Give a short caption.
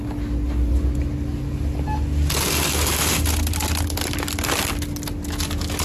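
Plastic packs of frozen food crinkling in bursts as they are handled and dropped into a wire shopping trolley.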